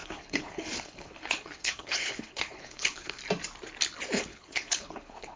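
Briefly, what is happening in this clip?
Close-miked eating of goat-meat curry and rice: wet chewing and lip-smacking, with the rice squelching as it is mixed by hand on a steel plate, in a dense run of short clicks and wet noises.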